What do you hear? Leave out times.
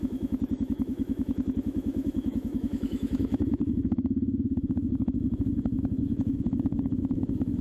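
Off-road trail motorcycle engine running steadily throughout.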